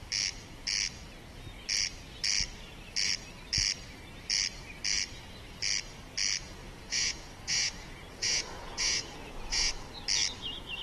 Soundscapes > Nature
corncrake and other night birds recorded with Zoom H1n